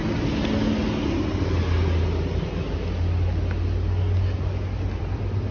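Inside a moving bus: a steady low engine drone with road noise.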